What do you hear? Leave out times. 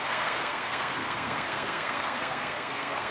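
Heavy rain pouring steadily onto a roof.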